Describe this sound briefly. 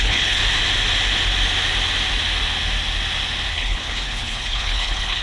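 Riding noise on a moving motorcycle: wind rushing over the camera microphone with a steady low rumble, and the engine's hum faintly under it at times.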